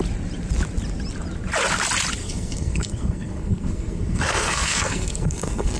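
Pond water splashing twice at the side of a small boat, short bursts about one and a half and four and a half seconds in, over a low rumble of wind.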